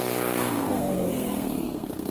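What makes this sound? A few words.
motorboat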